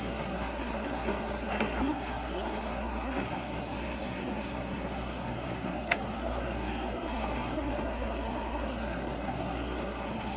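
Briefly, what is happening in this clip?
JCB 3DX backhoe loader's diesel engine running steadily while it works its digging arm, with a few short sharp knocks from the bucket and dumped soil.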